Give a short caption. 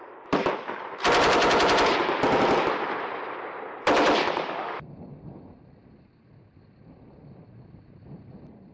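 Belt-fed machine gun firing about a dozen short bursts of rapid shots, each trailing off in a long echo.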